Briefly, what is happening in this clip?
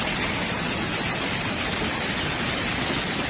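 Steady, unbroken rushing of a fast, muddy flash-flood river in spate.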